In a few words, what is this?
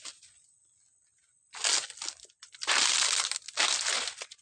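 leaf litter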